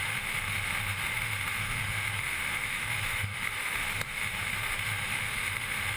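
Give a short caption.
Steady engine drone and tyre and road noise inside a car's cabin as it cruises at an even pace.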